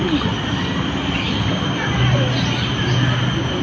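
Steady low rumble of outdoor background noise, with faint bird chirps.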